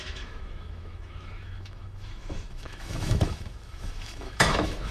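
Knocks and thuds of objects being handled, with one sharp bang about four and a half seconds in, over a steady low hum that stops about two seconds in.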